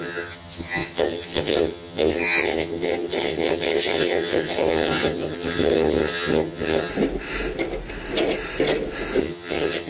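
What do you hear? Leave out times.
Metal clinks, clicks and rattles of a three-jaw gear puller being fitted onto the blade hub of a Honda lawnmower and its centre screw turned with a hand tool.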